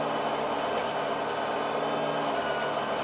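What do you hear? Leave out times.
Tractor diesel engine running steadily under load, driving a rear-mounted rotary tiller that churns through grassy soil.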